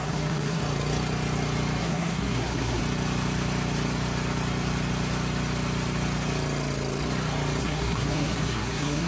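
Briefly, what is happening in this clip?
Mini excavator's small engine running steadily under load while the machine digs.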